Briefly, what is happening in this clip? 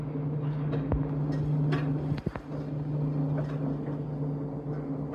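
Skyrail Service suspended car system, a cross between a hanging monorail and a ropeway, running overhead as a car travels along the elevated track. It makes a steady mechanical hum with scattered sharp clicks and ticks.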